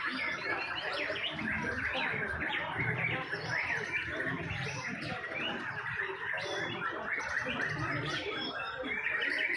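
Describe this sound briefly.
Several white-rumped shamas (murai batu) singing at once: a dense, unbroken chorus of rapid chirps and whistled phrases.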